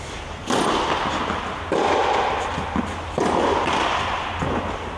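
Tennis ball struck hard by rackets three times, a serve and two returns about a second and a half apart. Each hit is sharp and echoes in a large covered hall, with softer ball bounces between them.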